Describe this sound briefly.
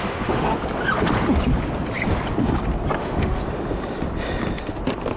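Sea water splashing and lapping against a kayak, with wind rumbling on the microphone.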